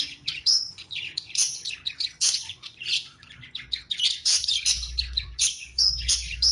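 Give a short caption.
A group of pet budgerigars chirping and singing in a dense, continuous chatter of many overlapping short calls.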